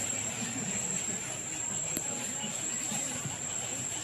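Insects, likely crickets, holding one steady high-pitched drone, with faint voices murmuring underneath and a single light click about two seconds in.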